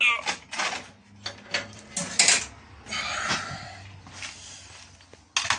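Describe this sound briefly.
Rummaging through clear plastic storage boxes on a shelf.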